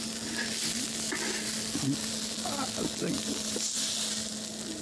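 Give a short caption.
Steak, peppers and onions sizzling on a hot Tembo Tusk Adventure Skottle pan, with a few clicks and scrapes of a spatula against the pan.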